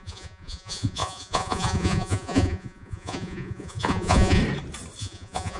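Branches and ornaments of an artificial Christmas tree rustling and lightly clinking as a cat moves about inside it. The sounds come as scattered rustles and clicks, the loudest about four seconds in.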